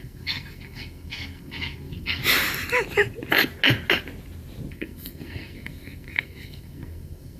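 Yorkshire terrier puppies breathing in quick, short snorting puffs while they play-tussle over a toy. About two and a half to three and a half seconds in there is a louder cluster of sharp snorts and clicks.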